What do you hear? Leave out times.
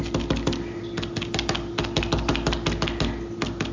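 A bundle of cotton swabs dabbing paint onto paper, making quick irregular light taps.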